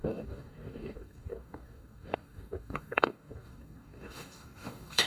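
Handling noise as a camera is picked up and repositioned: light rustling with scattered small clicks and knocks, the sharpest run of clicks about three seconds in.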